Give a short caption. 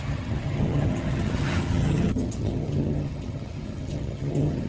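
Thunder rumbling deep during a thunderstorm.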